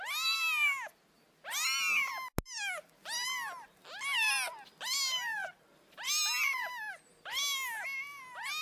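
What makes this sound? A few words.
kitten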